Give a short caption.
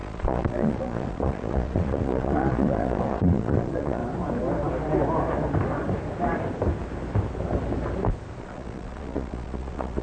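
Indistinct voices of several people talking, with scattered knocks and bumps over a steady low hum.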